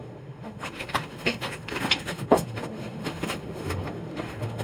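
Irregular clicks and light knocks of white PPR plastic water pipe being gripped and worked by hand inside a broken-out wall, the pipe and its fitting tapping and scraping against the brick and plaster.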